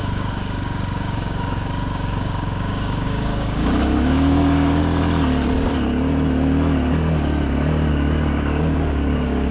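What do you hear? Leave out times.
Minsk X250 motorcycle's single-cylinder engine running on the move, its pitch rising and falling with the throttle in two stretches.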